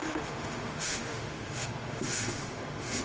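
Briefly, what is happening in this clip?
A dog nosing a red rubber chew toy across a tiled floor.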